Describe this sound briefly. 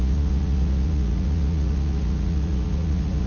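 Steady electrical mains hum with its evenly spaced overtones under a faint even hiss of VHS tape noise.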